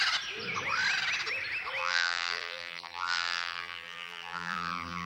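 A chorus of bird calls: many short chirps and quick runs of repeated notes from several birds at once.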